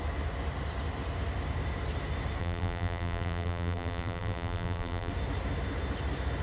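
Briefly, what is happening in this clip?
A four-unit CN diesel freight lash-up of three GE Dash 9-44CWs and an EMD SD75I starts its pull and approaches. The locomotives' low, steady rumble grows louder as they near.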